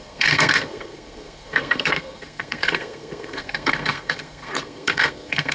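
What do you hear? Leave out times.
Pens clicking and clattering as they are handled among other pens, in irregular clusters of short plastic clicks and taps.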